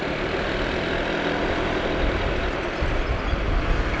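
Steady road noise from travelling in slow, congested traffic, a low rumble that gets a little louder about three seconds in.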